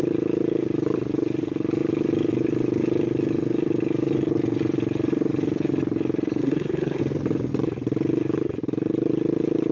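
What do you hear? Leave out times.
Small ATV engine running on a steady throttle, its pitch dipping briefly a few times as the throttle eases and picks up again.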